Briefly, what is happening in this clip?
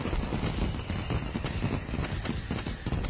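Fireworks display: a dense, continuous barrage of bangs and crackling, with a faint whistle now and then.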